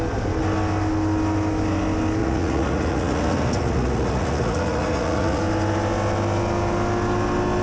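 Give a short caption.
Porsche RSR race car's flat-six engine under way, heard inside the cabin, its note climbing slowly in pitch.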